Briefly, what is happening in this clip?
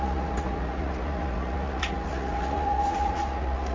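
Steady low machine hum with a constant thin high whine, with a few faint clicks scattered through it.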